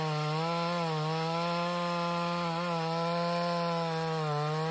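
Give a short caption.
Muffler-modded Neotec NCS6200 two-stroke chainsaw.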